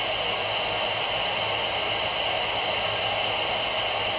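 Steady static hiss from a Superstar CRE8900 CB radio's speaker while the channel is open and no one is transmitting. It cuts off abruptly just before the end as the next station keys up.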